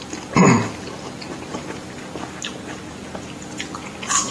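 A person chewing food at close range, with a short louder sound about half a second in and another brief one near the end.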